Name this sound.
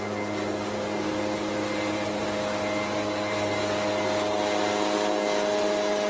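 machine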